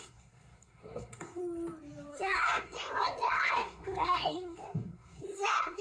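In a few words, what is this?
child voice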